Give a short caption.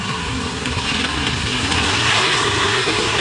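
Pro stock four-wheel-drive pulling truck's supercharged engine making a full pull: a low rumble.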